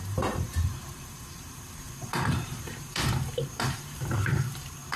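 Wooden spatula clacking and scraping against a non-stick wok as chunks of mutton and potato are stirred into fried masala: a handful of irregular knocks.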